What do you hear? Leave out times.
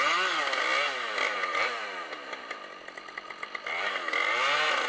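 Two-stroke chainsaw at high revs.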